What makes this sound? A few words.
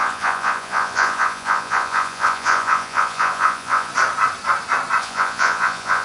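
model train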